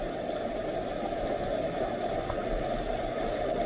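Stream current rushing over a stony riverbed, recorded by a camera under the water: a steady, muffled rush with most of its weight low down.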